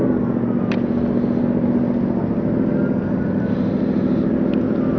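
Steady hum of an electric bike riding along a roadside, with traffic noise behind it. A sharp click sounds about a second in.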